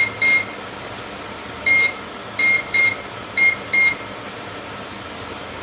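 Multimeter continuity buzzer giving short high beeps, about nine in a row with the last one longer, as the probe touches capacitor after capacitor near the power IC. The beep marks a near-zero-ohm short to ground on the line being tested.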